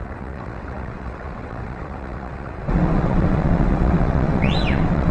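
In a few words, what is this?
waterfall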